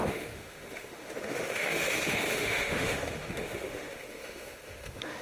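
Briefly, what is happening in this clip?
Skis scraping and chattering across bumpy, hard-packed snow through a series of turns. The noise comes in surges.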